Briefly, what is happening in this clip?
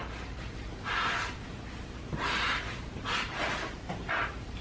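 Felt-tip marker drawing short strokes on paper.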